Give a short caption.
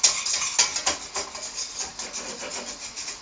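Wire balloon whisk scraping and clinking rapidly against a small stainless steel saucepan, stirring flour into melted butter to make a roux.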